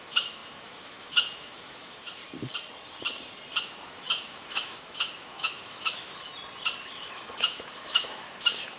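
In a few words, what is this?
animal call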